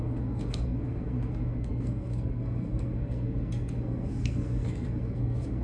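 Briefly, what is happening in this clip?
Artificial flower stems being handled and snipped with cutters: irregular sharp clicks and snips with a few short rustles, over a steady low hum.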